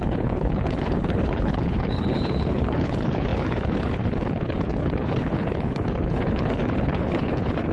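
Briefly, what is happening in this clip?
Wind blowing across the microphone: a steady low rushing noise that fills the whole stretch.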